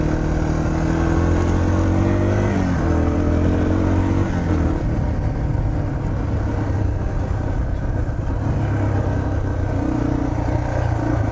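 Yamaha TT-R230 trail bike's air-cooled single-cylinder four-stroke engine running under way. Its pitch rises with the throttle about two and a half seconds in, drops back about four seconds in, and climbs again near the end.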